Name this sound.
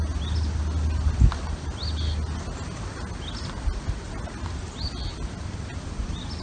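bird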